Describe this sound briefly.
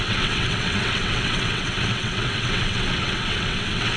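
Pickup truck driving at road speed, heard from a camera mounted on its hood: a steady rush of wind and road noise over a low engine hum.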